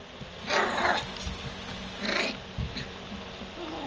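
A three-week-old golden retriever puppy crying out twice in short squeals: once about a second in and again, more briefly, about a second and a half later.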